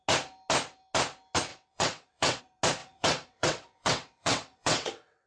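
A mallet knocking a tight zinc-plated part on a Honda ST70's drum brake plate: twelve even knocks, about two and a half a second, each with a short metallic ring, stopping about four and a half seconds in. The zinc plating has added thickness, making it a tight fit.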